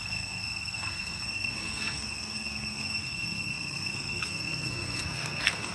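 Steady high-pitched insect drone: one unbroken shrill tone with overtones. A few faint clicks sound through it, and one sharp click comes just before the end.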